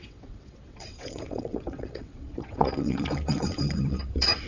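Drink being sucked through a straw from a glass jar cup: faint slurping that starts about a second in and grows louder near the end as the last of the drink is drawn up.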